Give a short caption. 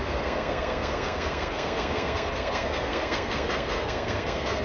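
Double-stack intermodal container train passing at speed: a steady rumble of the well cars rolling on the rails, with rapid clickety-clack of wheels over rail joints.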